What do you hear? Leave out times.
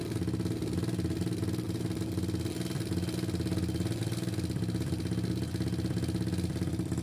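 Single-cylinder Grom-clone motorcycle engine, freshly rebuilt with a 212cc four-valve big bore kit, running steadily on its first start. It runs with some clanking, which the owner takes as a sign that the valve clearance needs checking again.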